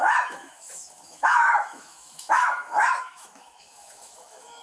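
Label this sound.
dog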